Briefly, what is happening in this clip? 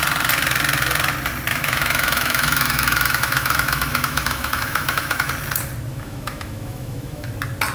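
Small battery motor and plastic gears of a toy block truck running with a whirring rattle.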